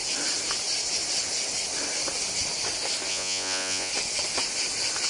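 A faint, steady, high-pitched chorus of cicadas, with a few soft footsteps on the path.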